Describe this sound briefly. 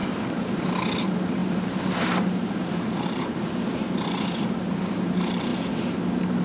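Domestic orange tabby cat purring steadily as it is massaged.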